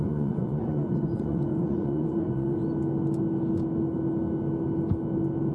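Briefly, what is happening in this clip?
Inside the cabin of a Boeing 737-900 taxiing after landing: the CFM56-7B jet engines running at idle, a steady drone with a low hum whose pitch wavers slightly.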